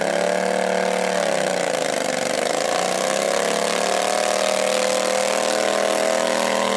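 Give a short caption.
Pulling garden tractor engine running hard and steady under load while dragging the sled. After a brief cut, an engine runs on.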